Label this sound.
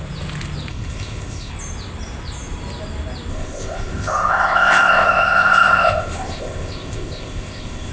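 rooster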